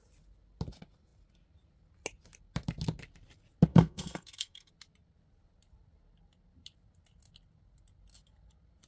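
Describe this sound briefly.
Irregular short clicks, snaps and knocks of small parts and hand tools being handled and worked, in scattered clusters.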